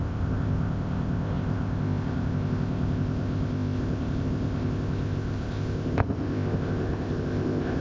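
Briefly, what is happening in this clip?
Bass boat's outboard motor running steadily at speed, with hull and water noise and wind buffeting the microphone.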